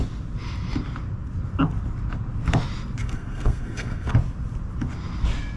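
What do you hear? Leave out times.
Scattered light taps and knocks of hands working on a car door at the door handle cup, pressing down wet paint protection film, with a low steady hum underneath.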